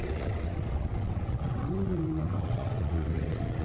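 Steady engine and wind rumble of a motorcycle being ridden, with a short rising tone about two seconds in.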